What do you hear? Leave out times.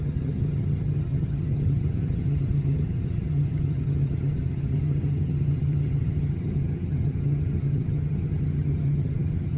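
Airliner cabin noise during the descent to landing: the steady low rumble of the engines and airflow heard from inside the passenger cabin.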